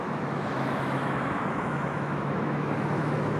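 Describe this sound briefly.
Road traffic.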